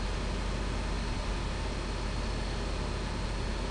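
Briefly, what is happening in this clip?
Tour coach's engine heard from inside the passenger cabin: a steady low rumble, with a faint high whine above it.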